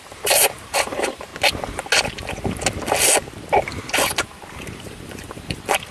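Shire foal latched on and suckling at the mare's udder: short, irregular sucking and slurping noises roughly every half second, pausing for a moment near the end.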